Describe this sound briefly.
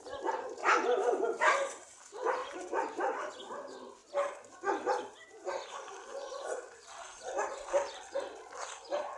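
Dogs barking, many short barks in quick succession.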